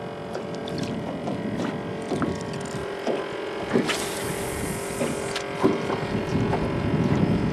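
Steady electric hum of a small motor with a few light ticks over it, and a brief rush of hiss about three and a half seconds in.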